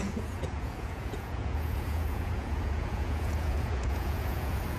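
Road traffic rumbling steadily, a low rumble that grows a little louder about two seconds in.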